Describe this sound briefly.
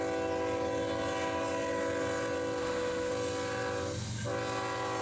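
Diesel locomotive's multi-chime air horn sounding a string of loud blasts with brief breaks between them, the grade-crossing warning, stopping as the lead engine reaches the crossing.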